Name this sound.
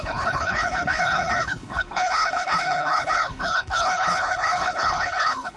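geese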